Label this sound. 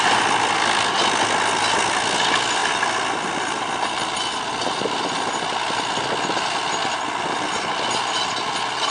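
tractor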